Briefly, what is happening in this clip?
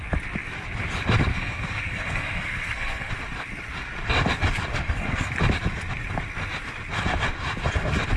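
Giant Anthem mountain bike rolling fast over a dry dirt trail.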